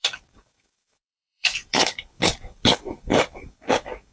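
Close-miked mouth sounds of someone chewing crunchy food: one short crunch just after the start, then steady crunchy chewing at about two chews a second from under two seconds in.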